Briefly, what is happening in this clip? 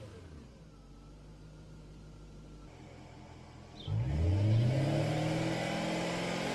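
1996 Jaguar XK8's 4.0-litre V8 through an Adamesh Stage 1 exhaust, heard at the tailpipe during a stationary noise test.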